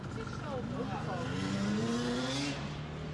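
Motocross bike engines revving hard, several at once; one rises steadily in pitch for about two seconds, then drops back to a steadier drone.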